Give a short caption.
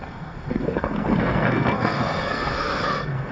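Scuba diver breathing underwater through a regulator.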